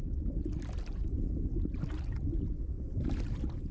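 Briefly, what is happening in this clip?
Underwater ambience.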